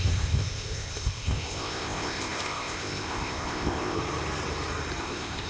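A car's engine running, a steady low hum, with a few faint knocks.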